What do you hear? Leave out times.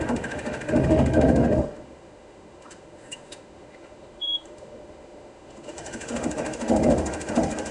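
Tajima multi-head embroidery machine stitching, a fast, even needle chatter.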